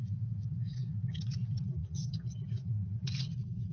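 A steady low rumble, with faint scattered clicks and rustles over it.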